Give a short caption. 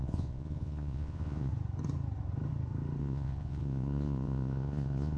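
Motorcycle engine running under way, its pitch rising and falling with the throttle, with frequent clattering knocks as the bike rides over a rough dirt road.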